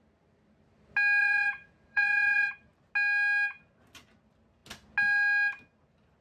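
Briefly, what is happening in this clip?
System Sensor MASS horn strobe sounding in the code-3 temporal pattern.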